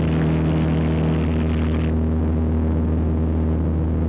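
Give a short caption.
Cessna 152's four-cylinder Lycoming O-235 engine and propeller droning steadily in cruise flight, heard from inside the cabin.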